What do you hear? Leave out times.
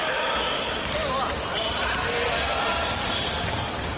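Indoor basketball game: a ball bouncing on a hardwood court and players' voices calling out, with the reverberation of a large sports hall.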